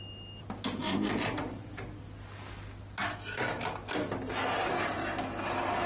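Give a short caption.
Countertop electric oven in use.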